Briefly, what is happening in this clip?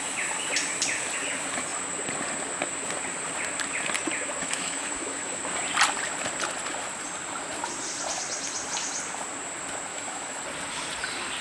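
Shallow forest stream running over rocks, a steady rushing.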